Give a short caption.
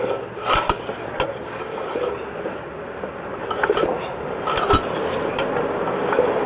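A sewer inspection camera's push cable being pulled back out of the line by hand, with scattered clicks and scrapes.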